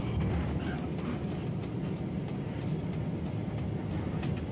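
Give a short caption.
Steady low rumble of engines.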